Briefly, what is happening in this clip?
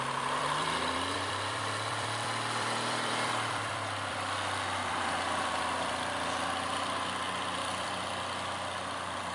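Small narrow-gauge diesel locomotive running, with short hisses of released air.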